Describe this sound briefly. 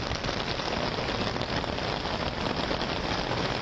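Heavy rain falling steadily on muddy floodwater: a dense, even hiss with no break.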